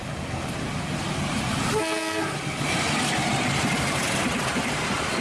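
KAI diesel locomotive hauling a passenger train past, its engine and wheel noise building slowly, with a brief horn blast about two seconds in.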